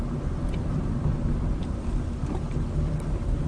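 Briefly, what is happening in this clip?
Steady low rumble of a car driving slowly, engine and tyre noise heard from inside the cabin, with a few faint ticks.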